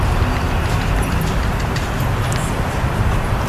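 Outdoor background: a low, steady rumble with a few faint, sharp clicks scattered through it.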